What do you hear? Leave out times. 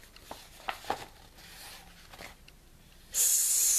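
Paper-page rustle and soft handling clicks from a picture book being turned and held up.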